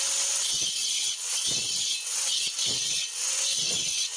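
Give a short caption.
A brief click.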